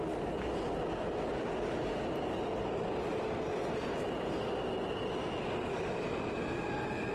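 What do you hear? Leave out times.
New York City subway train running through the station, loud and steady.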